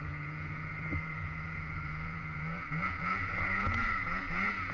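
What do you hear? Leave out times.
Snowmobile engine pulling hard through deep powder while breaking trail. Its pitch climbs and drops several times as the throttle is opened and eased, with steadier stretches between.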